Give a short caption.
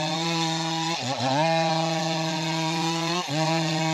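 Two-stroke petrol chainsaw running at high revs while cutting into the base of a standing tree trunk. The engine pitch stays steady under load, dipping briefly a few times.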